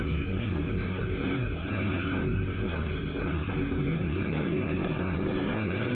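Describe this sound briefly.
Dirt bike engine running hard and revving up and down as the rider works the throttle, heard from a camera strapped to the rider's chest.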